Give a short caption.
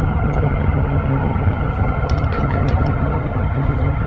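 Road traffic: a steady low rumble of engines and tyres from cars, vans and an articulated lorry, with a faint steady whine above it.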